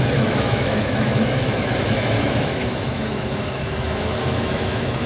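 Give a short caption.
MAN TGM 18.290 recycling truck's six-cylinder diesel engine running steadily as the truck turns and pulls away at low speed.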